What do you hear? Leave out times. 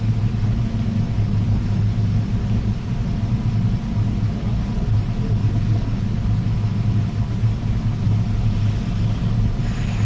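A steady low rumble with a faint hum, unchanging throughout.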